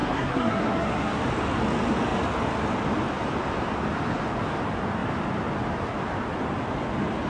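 Steady road traffic noise: an even rush of passing vehicles with slight swells and no distinct events.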